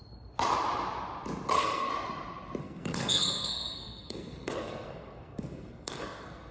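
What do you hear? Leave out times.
Ball-game play in a large gymnasium.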